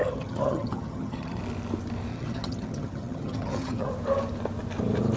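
Soft eating sounds of people eating by hand: quiet chewing, small mouth clicks and fingers working rice, over a steady low hum. A brief low murmur comes near the end.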